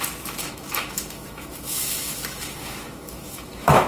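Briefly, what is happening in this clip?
Glitter being shaken from a plastic shaker jar into a Ziploc bag: faint plastic rustling and light taps.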